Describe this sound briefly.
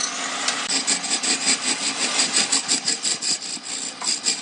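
A tool scraping and rasping against wood in a steady noisy run. Late on it turns into a quick series of rapid strokes.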